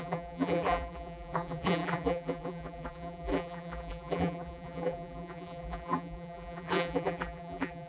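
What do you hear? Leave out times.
Hands fitting screws and spacers into a Honda Gold Wing's passenger backrest mount: irregular light clicks and taps of metal and hard plastic.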